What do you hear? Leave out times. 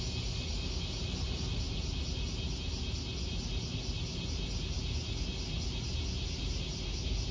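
Summer outdoor ambience: insects buzzing steadily in a high, evenly pulsing chorus, over a low steady rumble.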